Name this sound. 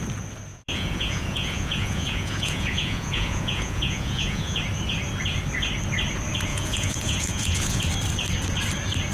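guinea pig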